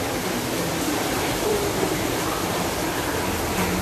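Steady rushing background noise with faint, indistinct voices underneath.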